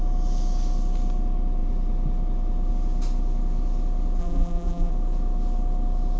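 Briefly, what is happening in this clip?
City bus engine idling while the bus stands in traffic, heard from inside the bus as a steady hum with a held whine.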